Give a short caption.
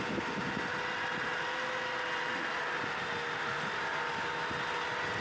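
Utility bucket truck engines running steadily at idle with a held whine.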